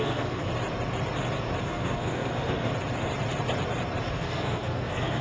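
Steady low hum with hiss and no speech: the room and recording noise of a lecture hall, where a slide projector is running.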